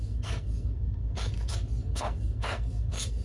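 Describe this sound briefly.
A hand air blower gives about a dozen short puffs of air in quick, irregular succession, blowing dust out of the inside of a DLP projector.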